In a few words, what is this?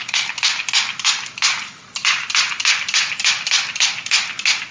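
spray bottle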